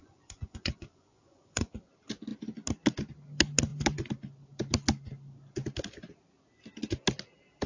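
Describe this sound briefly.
Typing on a computer keyboard.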